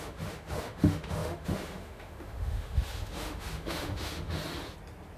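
Scrub pad rubbing back and forth on a plastic patio tabletop in quick, uneven strokes, with a couple of soft knocks about a second and three seconds in.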